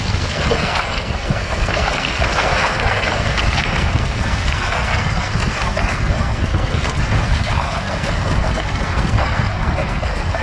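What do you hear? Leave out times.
Water splashing and rushing along a plastic sit-on-top kayak's hull as it is paddled, with the paddle blades dipping and throwing spray. A steady low rumble of wind on the microphone runs underneath.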